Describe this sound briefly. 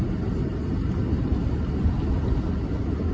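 Tunnel car wash heard from inside the car cabin: cloth mitter strips and wrap brushes rubbing and slapping over the windshield and body with running water, as a steady low rumble.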